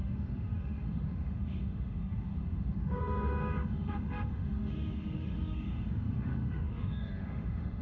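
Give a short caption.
Heavy city traffic at a busy intersection: a steady rumble of cars, motorcycles and auto-rickshaws passing, with scattered short horn toots.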